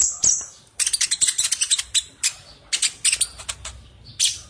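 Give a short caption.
Sunbird (kolibri ninja, Van Hasselt's sunbird) singing at full stretch: fast runs of high, sharp chirps and twittering trills.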